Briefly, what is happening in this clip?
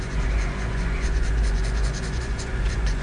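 Graphite pencil scratching on paper in runs of quick, short shading strokes with brief pauses between them, over a steady low hum.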